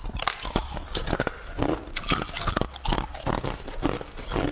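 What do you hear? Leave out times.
Hard clear ice being bitten and chewed: a dense, continuous run of sharp crunches and cracks.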